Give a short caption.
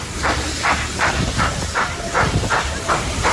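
Steam locomotive 3801, a NSW C38-class 4-6-2 Pacific, working hard as it pulls away with its train.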